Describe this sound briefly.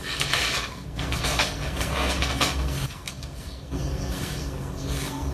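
Yarn pulled through the links of a metal curb chain with a tapestry needle as the chain is stitched to a crochet bag.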